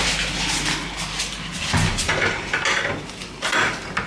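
A few soft knocks and handling sounds, then a sharper click just before the end as a door's lever handle and latch are worked.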